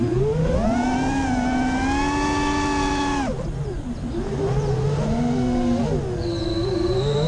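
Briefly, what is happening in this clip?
FPV freestyle quadcopter's brushless motors (T-Motor LF40 2305 2450kv on HQProp Ethix S3 props) whining, the pitch rising and falling quickly as the throttle is worked through flips and dives.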